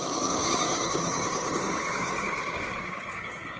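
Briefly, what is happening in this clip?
Two 1/10-scale electric RC trucks driving over wet gravel: electric motors whining and tyres crunching on stones.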